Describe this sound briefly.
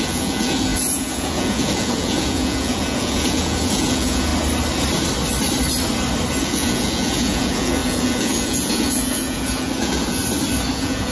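Freight train of multilevel autorack cars rolling past at steady speed, its steel wheels running on the rails in continuous, even noise.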